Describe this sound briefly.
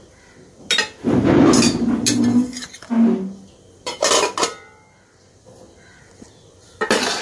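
Steel ladle and spoon clinking and scraping against stainless steel pots and bowls, in several separate bouts of clatter with short quiet gaps between.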